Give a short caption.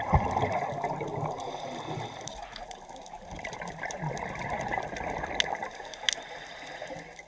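Underwater scuba breathing.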